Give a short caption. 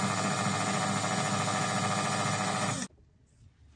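KitchenAid Artisan stand mixer running steadily, its wire whip mixing a runny egg, oil and yogurt batter.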